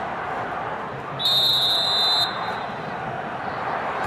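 Referee's whistle: one steady high blast about a second long, starting about one and a half seconds in, signalling the penalty kick to be taken. Spectators chatter throughout.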